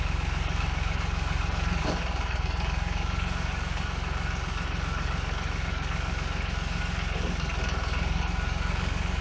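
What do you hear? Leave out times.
Garden tractor engine running steadily while its hydraulics angle a snowplow blade, with a few faint clicks spread through it.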